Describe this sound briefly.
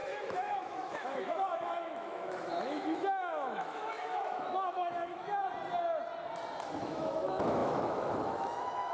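Wrestlers' bodies slamming onto the wrestling ring mat several times, over almost constant shouting from the crowd and wrestlers.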